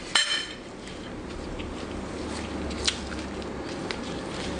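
A person eating by hand and chewing, with a sharp click shortly after the start and a few faint ticks later. A steady low hum runs underneath and grows stronger after about a second and a half.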